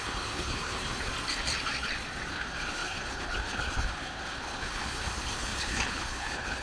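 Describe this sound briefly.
Go-kart engine running at racing pace, its pitch rising as it accelerates and dropping off into the corners, over and over, with a steady low rumble underneath.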